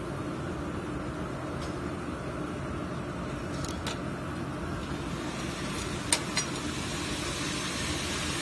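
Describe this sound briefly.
Steady low machine hum.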